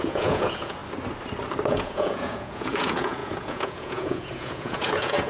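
Thick electrical cable being bent and worked into the back of a wall-mounted EV charger box: rubbing and scraping with a handful of scattered knocks and clunks.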